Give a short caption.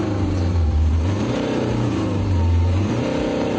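Car engine revved by repeated pumping of the accelerator pedal.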